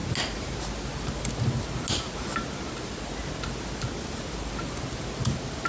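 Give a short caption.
Small metal clicks and ticks as tweezers pick the tiny sliders out of a disassembled Kwikset SmartKey cylinder and set them into a pinning tray.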